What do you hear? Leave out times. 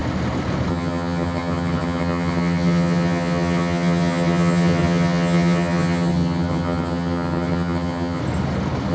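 Inside a 1999 NovaBus RTS transit bus: its Cummins ISC inline-six diesel, driving a ZF Ecomat six-speed automatic, drones steadily in traffic.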